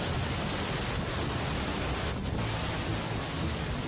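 Loud, steady hiss of a pressurised jet forced through a Yamaha Mio Soul i 125 fuel injector to clean it. It starts abruptly and falters briefly twice.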